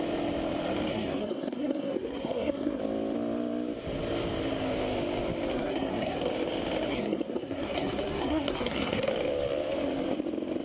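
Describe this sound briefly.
Enduro dirt bike engine running close by, its pitch rising and falling over and over with the throttle on a rough trail, with occasional knocks from the bumps.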